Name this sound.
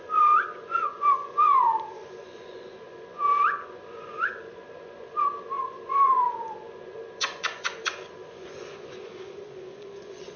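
whistling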